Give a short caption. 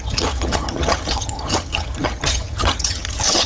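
A person biting into and chewing crusty, crumb-coated round bread, with many short crackly crunches spread through the chewing.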